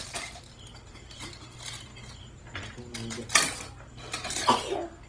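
Small wooden pieces and hand tools being handled on a tiled floor: scattered clicks and knocks, the two loudest a little past halfway and about a second later.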